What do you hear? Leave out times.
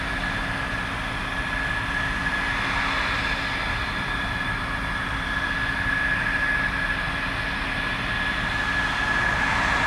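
F-16 Fighting Falcon jet engines running at idle, a steady high whine over a constant rushing noise.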